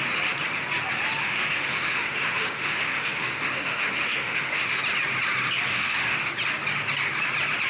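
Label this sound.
bird flock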